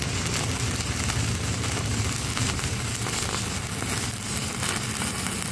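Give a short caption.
Stick-welding arc from a 2.0 mm electrode at 55 amps DCEP running a bead on thin sheet metal: a steady hiss with fine crackle.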